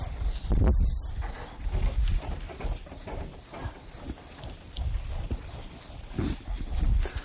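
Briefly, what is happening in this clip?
Chalkboard eraser wiping across a chalkboard in repeated strokes.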